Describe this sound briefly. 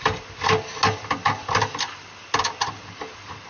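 Irregular clicks and light knocks of a screwdriver and hands handling a DVD recorder's sheet-metal chassis and circuit board.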